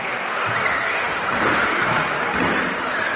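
Battery-electric radio-controlled model cars running around an indoor track, their motors giving faint high whines that rise and fall, over the murmur of voices in a large reverberant sports hall.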